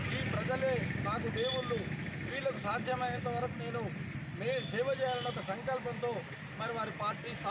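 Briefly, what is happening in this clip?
A man speaking continuously in Telugu over a steady low rumble of engine or street traffic noise.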